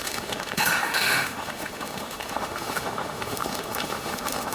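Pot of Cambodian vegetable soup (samlor kor ko) bubbling at the boil, a steady crackle of small pops. About a second in there is a short, louder rush of noise.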